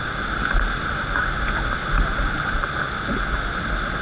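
Steady rush of river rapids, with a few soft knocks, the clearest just under a second in.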